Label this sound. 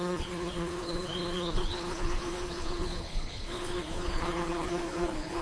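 insect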